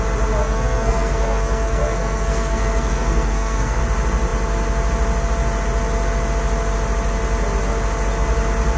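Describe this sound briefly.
Heavy construction machinery running steadily.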